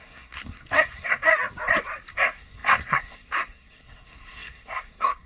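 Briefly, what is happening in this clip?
Pig-hunting dogs barking and yipping rapidly and repeatedly, baying a cornered wild pig in the brush.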